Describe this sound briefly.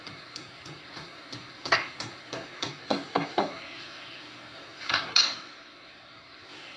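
Hammer tapping at the wall.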